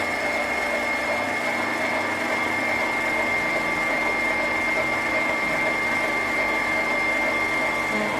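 Electric stand mixer running steadily at speed with a thin high whine, whisking egg whites and sugar into meringue.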